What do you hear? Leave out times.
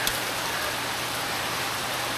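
Steady rain falling on a flooded street and its standing floodwater, an even hiss.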